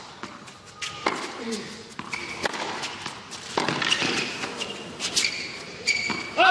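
Tennis serve and rally on a hard court: a string of sharp racket-on-ball hits and ball bounces, with short high squeaks of shoes on the court in the middle of the rally.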